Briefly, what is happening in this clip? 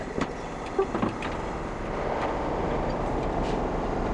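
Workshop sounds from work on a steam locomotive's wheels and frames: scattered metal clanks and knocks.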